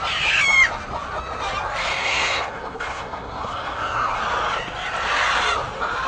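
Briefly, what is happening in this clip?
A large flock of white laying hens clucking and calling over one another in a dense, continuous chorus.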